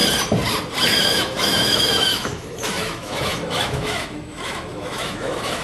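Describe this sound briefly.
A 1/10-scale RC rock crawler climbing the course.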